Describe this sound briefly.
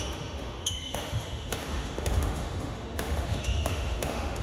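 Badminton rally in a large echoing sports hall: sharp racket-on-shuttlecock hits and short, high squeaks of court shoes on the wooden floor, several times over.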